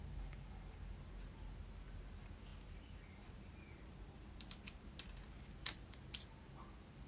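A short run of sharp clicks and taps as small metal and wooden parts of a hand coffee grinder are fitted together by hand, the loudest about six seconds in.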